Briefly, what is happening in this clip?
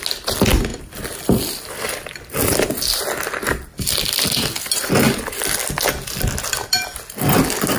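Small plastic containers handled and opened, foam pieces and beads tipped onto glossy slime, giving scattered sharp clicks and taps.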